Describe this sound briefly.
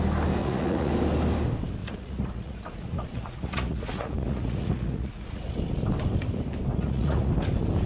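Sail handling on a catamaran as the mainsail is lowered: lines squeak and click through the deck gear over wind and water noise.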